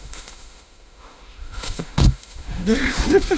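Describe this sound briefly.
Rustling and knocking on a body-worn action camera.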